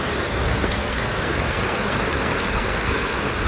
Soundscapes > Urban
Rain Sound
rainstorm in a small town